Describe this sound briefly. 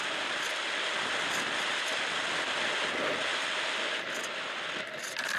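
Steady rush of air over the onboard camera of a Multiplex EasyStar foam RC plane flying low.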